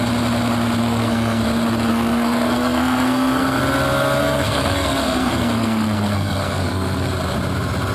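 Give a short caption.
Car engine at speed on a race track, picked up by a camera mounted low on the car body, with tyre and wind noise.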